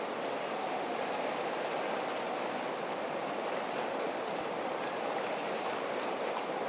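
Small waves lapping steadily over a pebbly lake shore, starting a moment after a brief silence.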